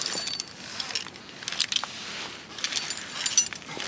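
Metal climbing gear (carabiners and hardware on a harness) jangling and clinking in repeated bursts, about once a second, as a climber moves up a fixed rope on ascenders.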